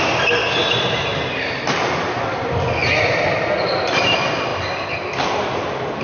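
Badminton hall between points: several sharp racket-on-shuttlecock hits from rallies on neighbouring courts, spaced about a second apart, with players' voices in the echoing hall.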